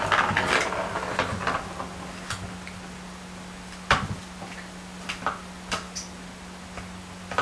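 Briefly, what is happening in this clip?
Kitten pawing at a plastic figure-eight circuit track cat toy.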